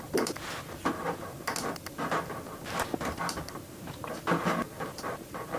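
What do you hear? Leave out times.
Laptop keyboard and trackpad clicking irregularly as someone works at the computer.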